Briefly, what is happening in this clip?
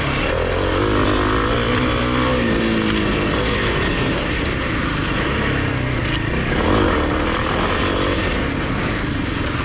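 Kawasaki KLX300's single-cylinder four-stroke engine running under way on a dirt trail.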